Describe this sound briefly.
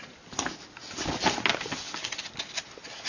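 Paper instruction sheet crackling and rustling as it is unfolded and handled, with sharp irregular clicks of plastic parts trees being moved.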